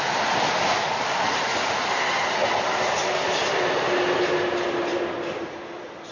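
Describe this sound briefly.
An ÖBB class 1116 Taurus electric locomotive hauls a rolling-highway freight train of lorries on low-floor wagons past.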